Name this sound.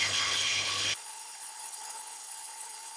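table saw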